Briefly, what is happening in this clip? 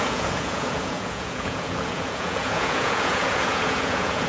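Small ocean waves breaking and washing in over black volcanic rocks and sand.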